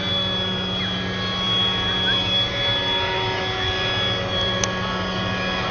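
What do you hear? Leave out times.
Electric motor and propeller of a scratch-built RC park jet whining steadily in flight.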